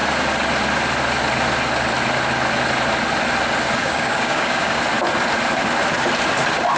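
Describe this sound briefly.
Volvo EC210CL tracked excavator at work, its diesel engine running steadily under load with a steady whine, alongside a heavy truck's diesel idling.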